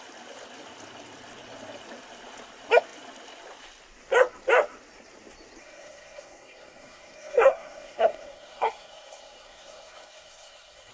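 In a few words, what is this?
dog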